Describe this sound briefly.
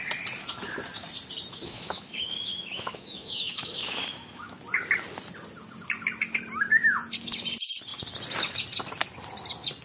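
Forest birds chirping and calling: many short whistled notes, some rising, with a few sharp clicks between them.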